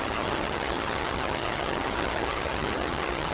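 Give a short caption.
Shallow mountain river rushing over gravel and stones.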